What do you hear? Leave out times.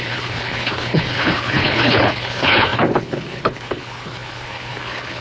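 Hands rummaging in a wooden chest: objects knocked and shifted against the wood in two bursts of clattering knocks, over a steady soundtrack hiss.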